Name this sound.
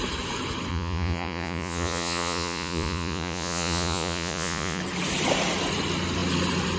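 ocean waves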